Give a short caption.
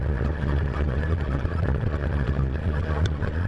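Racing ATV engine running hard and steadily without a break as the quad is driven at speed over a rough, rocky dirt trail.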